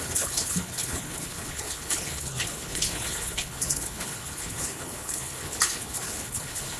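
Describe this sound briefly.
Water sloshing, splashing and pouring as a hollowed-out glass light bulb is rinsed and emptied into a plastic basin, with scattered small clicks and knocks.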